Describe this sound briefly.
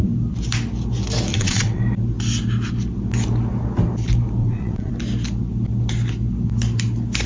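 Paper cupcake liners rustling and crinkling in short, irregular bursts as they are handled, over a low steady hum.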